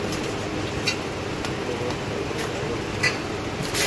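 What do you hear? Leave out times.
Steady background noise of a busy street food stall, with scattered sharp clinks as a metal spatula knocks against the flat steel griddle.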